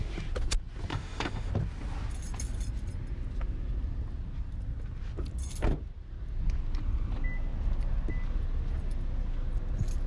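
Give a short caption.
Car keys jangling at the ignition over the steady low rumble of a car, with several sharp clicks and knocks.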